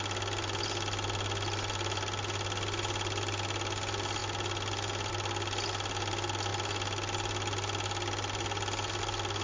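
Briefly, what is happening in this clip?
A steady mechanical hum with several constant tones, running evenly and unchanging at a constant level.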